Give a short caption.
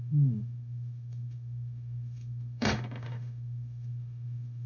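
Handling sounds of crafting.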